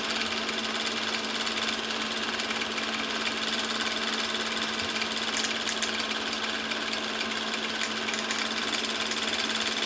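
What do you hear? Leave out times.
Film projector running steadily: a continuous mechanical whirr and clatter with a constant hum underneath.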